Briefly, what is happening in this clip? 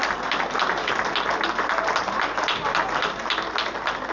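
Audience applauding steadily, a dense run of hand claps with sharper individual claps standing out.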